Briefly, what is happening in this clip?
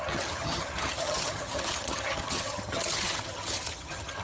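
Pack of rabbit-hunting beagles running a track, hounds baying, with repeated sharp crackles and footfalls in dry leaves and brush as the dogs pass close.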